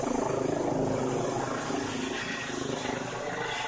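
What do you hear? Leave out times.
Eurocopter EC135 twin-turbine helicopter climbing away after take-off: turbine whine over the fast beat of the main rotor.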